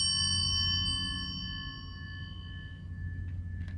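Altar bells rung at the elevation of the host during the consecration, their ringing fading away over about two seconds. A light click comes near the end.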